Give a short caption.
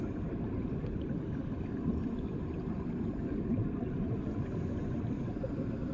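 Bathwater heard underwater, the way it sounds with the ears submerged in a filled bathtub: a steady, muffled low rumble that holds at the same level throughout.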